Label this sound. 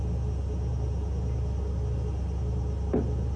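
machine hum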